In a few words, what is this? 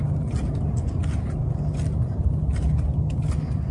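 footsteps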